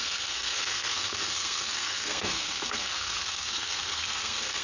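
Beef and vegetables sizzling steadily in a frying pan as they are stir-fried, with a few short knocks of a wooden spatula against the pan.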